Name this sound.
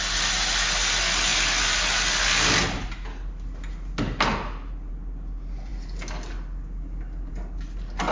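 power tool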